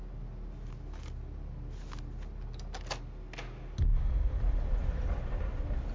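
Low, steady cinematic drone with a few sharp ticks and clicks, then a sudden deep boom about three and a half seconds in that carries on as a heavy rumble.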